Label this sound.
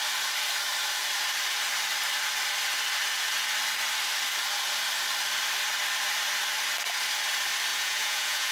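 hiss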